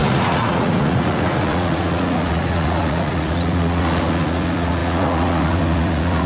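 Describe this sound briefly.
Toyota Hilux pickup's engine running steadily under load.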